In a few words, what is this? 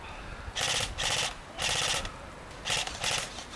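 airsoft gun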